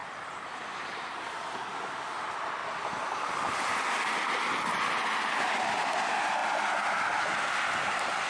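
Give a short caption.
A passing vehicle's tyre and road noise.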